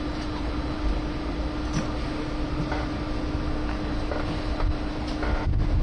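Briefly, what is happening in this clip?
Steady hum of a running fan, holding one low tone, with a few faint small clicks.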